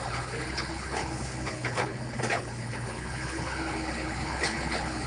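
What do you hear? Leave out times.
Komatsu PC70 hydraulic excavator's diesel engine running, its note stepping up and down several times as the hydraulics take load while the bucket digs. A few sharp knocks stand out.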